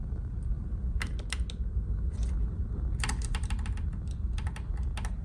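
Steady low drone of a ferry's engines under way, with light sharp clicks on top: a few about a second in, then a quick run of about a dozen between three and five seconds in.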